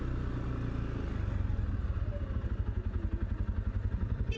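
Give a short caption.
ATV engine running under way at a steady speed.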